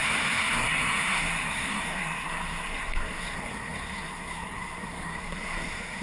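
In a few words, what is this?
motorcycle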